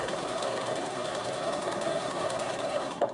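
Bernina sewing machine running steadily, sewing a straight stitch along a fabric edge, then stopping with a click about three seconds in.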